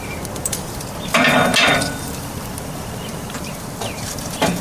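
Chunks of hickory wood knocking against the stacked logs and grill grate as they are set into the fire by hand: a quick cluster of knocks about one and a half seconds in and one more near the end, over the light crackle of the burning wood fire.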